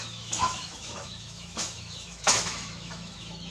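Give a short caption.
Chickens clucking repeatedly in short separate calls, over a steady low hum.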